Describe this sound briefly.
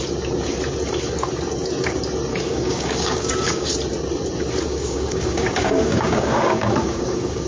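Hands squeezing and kneading wet grated coconut in a basin of water to press out coconut milk: wet squelching.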